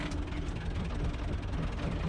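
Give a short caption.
UTB 445 tractor's four-cylinder diesel engine running, heard from inside the cab, with occasional sharp rattles.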